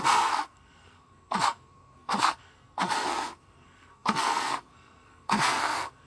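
Goose call blown in spit notes: six breathy, spitting bursts, each starting with a short falling pop. Some are clipped short and others are drawn out into a spit moan.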